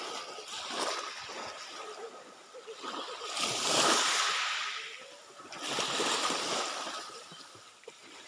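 Small waves washing up onto a sand and pebble beach and drawing back, swelling and fading in about three surges, the loudest about three and a half seconds in.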